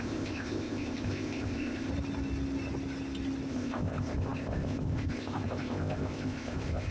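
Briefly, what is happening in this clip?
Outboard motor of a small inflatable boat running at a steady throttle: one even drone over a rushing noise of water and wind.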